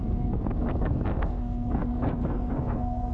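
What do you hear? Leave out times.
Strong wind buffeting the microphone on a ship's open deck in rough seas, with frequent short crackles. Under it runs a steady hum from the ship.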